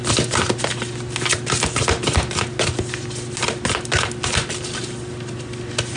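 A deck of oracle cards being shuffled hand over hand: a quick, uneven run of soft card slaps and clicks for about five seconds, then only a few faint ticks.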